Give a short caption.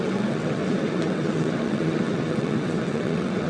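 Steady running noise of a JR 185 series electric train at speed, heard inside the passenger car: an even rumble of wheels on rail with a low hum, and a few faint sharp clicks.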